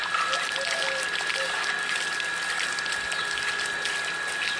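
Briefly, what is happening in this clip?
Water from a garden hose running over a cow's hide and splashing onto wet ground, a steady hiss with many small splashes, as the cow is washed by hand.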